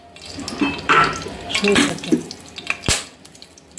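Brief kitchen handling noises: two sharp clicks about a second apart, with short bursts of rustling or scraping noise around them.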